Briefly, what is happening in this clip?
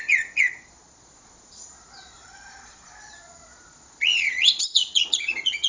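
Orange-headed thrush singing in full voice: loud bouts of rapid, high notes, many falling in pitch, broken by short pauses.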